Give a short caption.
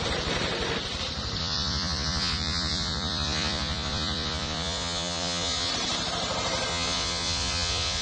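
Homemade circular sawmill running steadily while sawing timber. A sharper, high-pitched cutting hiss rises over the machine's drone in two long stretches and drops back in between.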